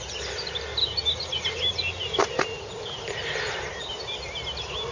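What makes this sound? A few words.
birdsong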